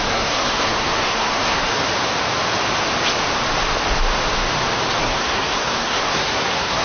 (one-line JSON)
{"title": "Suffex Green Lane, GA - Autumn Atmosphere", "date": "2018-10-11 18:20:00", "description": "A recording made outside of an apartment on a beautiful, windy fall day. The recording includes leaves being blown about, nuts falling from trees, wind chimes, and, of course, vehicles driving through/past the neighborhood. The recording was made using a laptop, audacity, and a Samson Go mic, plus whatever wind protection I was using (probably no more than a simple pop filter, but I can't remember at this point). Recorded in mono.", "latitude": "33.85", "longitude": "-84.48", "altitude": "296", "timezone": "America/New_York"}